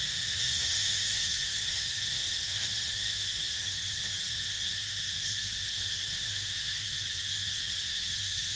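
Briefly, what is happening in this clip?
Dense chorus of forest insects, a steady high-pitched buzzing that holds without a break, over a faint low rumble.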